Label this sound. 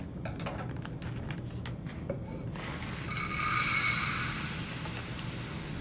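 water tap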